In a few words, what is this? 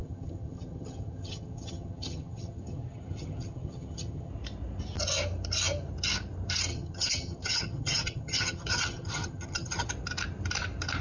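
metal scraper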